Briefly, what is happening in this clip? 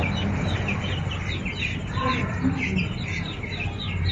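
Chickens clucking.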